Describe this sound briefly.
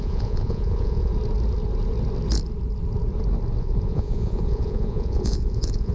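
Heavy wind rumble on a road-bike-mounted action camera at racing speed, with a few sharp clicks scattered through.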